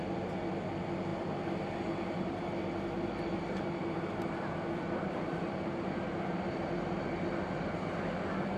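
Boeing 767-300ER jet engines on final approach at low landing thrust: a steady rush of jet noise with a faint high whine.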